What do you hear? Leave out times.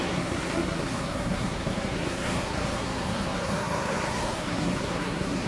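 High-pressure sewer jetter's engine and pump running steadily while jetting a 300 mm drain line.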